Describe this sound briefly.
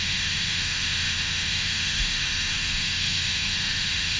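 Pressure washer spraying a steady jet of water onto a fiberglass boat deck, blasting off old wrap adhesive: a constant hiss over the low, steady hum of the washer's motor.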